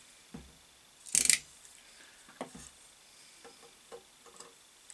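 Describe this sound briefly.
Crimping pliers squeezing a new terminal onto a wire.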